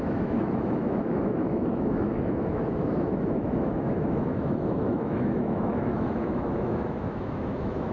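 Steady rushing jet noise from a formation of BAE Hawk trainer jets with turbofan engines passing overhead, easing slightly near the end.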